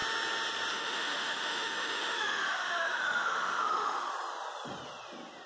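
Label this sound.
drill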